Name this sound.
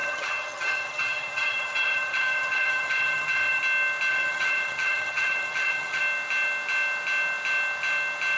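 crossing bell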